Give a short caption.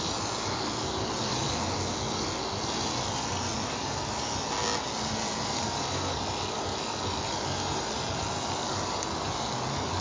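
Andis two-speed corded pet clippers fitted with a 3¾FC blade, running steadily with an even electric buzz as they cut through a dog's coat on its back end and tail.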